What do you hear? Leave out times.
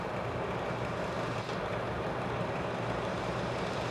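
Ceiling exhaust fan running: a steady airy rush of moving air over a constant low motor hum.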